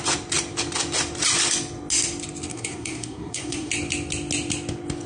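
Steel spoon scraping and clicking against a stainless-steel mesh sieve in quick repeated strokes, breaking up lumps of flour and besan to push them through. The strokes come fast for about the first two seconds, with one sharper click just after, then grow sparser and lighter.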